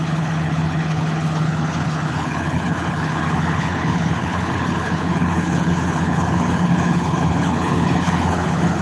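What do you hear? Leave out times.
Tracked rice combine harvester (BIMO 102) running steadily while it cuts and threshes standing rice: a constant engine hum under mechanical noise, growing louder as the machine comes closer.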